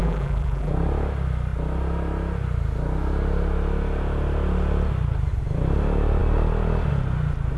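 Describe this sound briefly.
Honda PCX 150 scooter's single-cylinder engine pulling away and picking up speed, heard with a heavy low rumble on the helmet-mounted camera.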